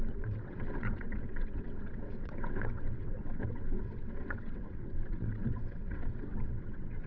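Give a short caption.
Water rushing along the hull of a Nelo Vanquish sprint kayak moving at race pace, with the splash of paddle blades entering and leaving the water stroke after stroke.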